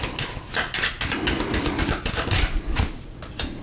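Tarot cards being handled: a run of faint clicks and rustles as cards slide off the deck and are laid on the table, thinning out near the end.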